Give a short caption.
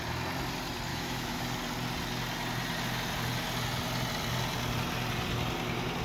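Farmall Super C tractor's four-cylinder gasoline engine running at idle.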